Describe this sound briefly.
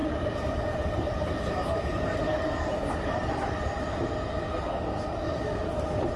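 JR Chuo Line electric commuter train running at a steady speed, heard from inside the cab. An even rumble carries a steady hum that holds one pitch throughout.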